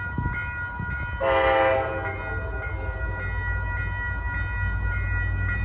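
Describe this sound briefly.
EMD F40PH diesel locomotive approaching.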